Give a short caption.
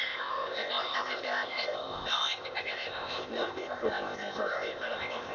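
Several people talking at once in overlapping conversational chatter.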